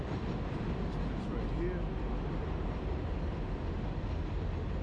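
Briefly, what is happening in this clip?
Loud, steady city street noise with a deep rumble throughout, the kind made by traffic and the elevated train on Roosevelt Avenue.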